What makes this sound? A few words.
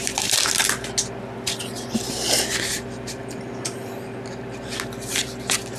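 card pack wrapper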